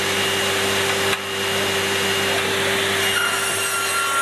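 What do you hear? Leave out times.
Graule angle and mitre saw running, its blade cutting through a softwood board, with a steady motor tone under the cutting noise.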